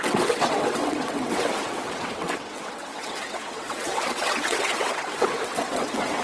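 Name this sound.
ocean waves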